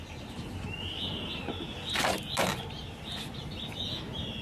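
Two sharp plastic clicks about a third of a second apart, from the clear plastic propagation boxes being handled, over faint high chirping.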